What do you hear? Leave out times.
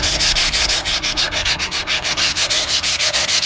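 Hand-sanding an old weathered wooden board with sandpaper.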